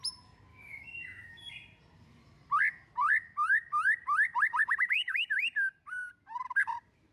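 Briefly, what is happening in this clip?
White-rumped shama (murai batu) singing: bursts of loud whistled phrases, fast trills and quick strings of sharp repeated notes, separated by short pauses.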